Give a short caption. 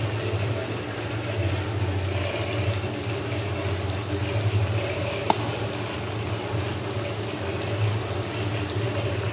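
Elephant foot yam pieces in onion-garlic masala frying gently in a kadhai while being stirred with a ladle.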